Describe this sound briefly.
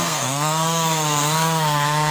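Two-stroke chainsaw revving up from idle and cutting into a teak trunk at full throttle, its engine pitch sagging and recovering several times under load.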